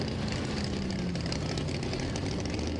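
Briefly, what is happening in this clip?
Mega truck engine held at high revs, a steady loud drone as the truck pushes through a mud pit.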